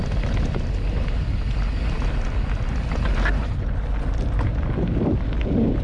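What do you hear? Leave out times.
Mountain bike riding a forest trail: wind buffeting the microphone as a deep, steady rumble, with tyre noise and rattle from the trail.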